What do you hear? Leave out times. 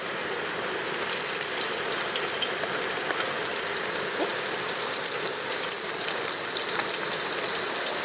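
Food frying in hot oil in a pan on a portable gas stove.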